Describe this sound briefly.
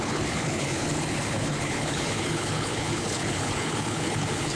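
The cab of a 1991 Ford L9000 diesel plow truck while plowing snow: steady engine and road noise.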